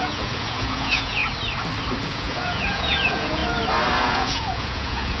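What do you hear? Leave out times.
Backyard ducks and chickens calling.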